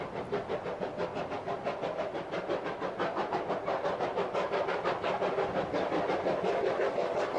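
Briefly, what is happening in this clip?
Small saddle-tank steam locomotive working hard up a steep bank with a train of hopper wagons.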